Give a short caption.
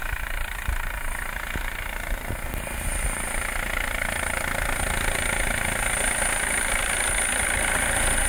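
Air ambulance helicopter heard from a distance: a steady rushing drone of rotor and engine.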